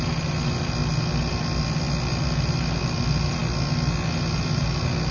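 Trane heat pump outdoor unit running steadily: a low compressor hum with the condenser fan's airflow over it.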